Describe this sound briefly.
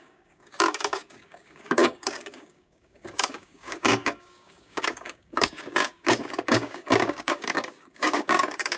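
Hatchet blows knocking and cracking against a locked ATM cash box, many strikes in quick runs with short pauses, breaking it open.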